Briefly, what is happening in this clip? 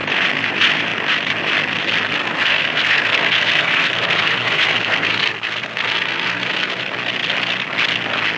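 Engine of a homemade disc-propeller lifting machine running steadily, driving its large flat disc propeller, heard as a dense mechanical rush on an old newsreel soundtrack.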